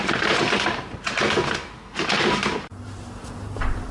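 Brown paper delivery bag rustling and crinkling in several bursts as it is handled and opened. It cuts off abruptly about three seconds in, leaving a quiet low hum.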